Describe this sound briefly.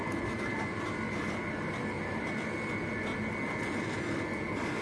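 Moving passenger train heard from inside the carriage.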